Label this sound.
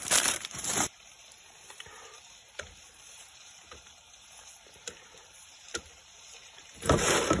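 dog kibble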